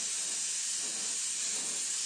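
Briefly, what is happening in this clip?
Gas brazing torch flame hissing steadily as it heats a copper pipe joint for brazing.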